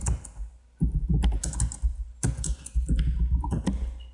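Typing on a computer keyboard: quick runs of keystrokes in three bursts with short pauses between them.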